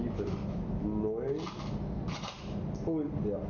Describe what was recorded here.
owner of the kiosk explains that he had drunk too much beer the night before, the city, the country & me: april 28, 2011